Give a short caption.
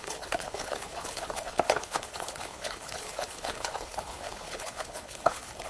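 Wire whisk beating egg yolks and sugar by hand in a glass bowl: a steady, rapid wet scraping and ticking of the wires against the glass.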